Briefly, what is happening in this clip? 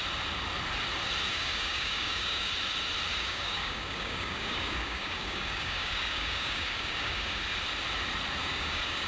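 Wind rushing hard over the camera's microphone in wingsuit flight.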